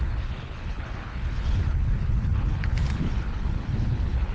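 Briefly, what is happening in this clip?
Wind buffeting the microphone of a camera on a moving bicycle, a steady low rumble.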